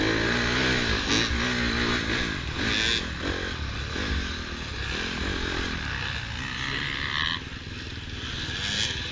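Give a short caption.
Dirt bike engine revving up and down repeatedly as it is ridden hard over an off-road race course, with scattered clicks and knocks.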